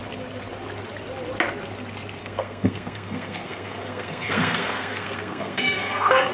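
Curry simmering in a kadai with a faint steady sizzle and bubbling, a few light clicks, and a brief rushing noise about two-thirds of the way through.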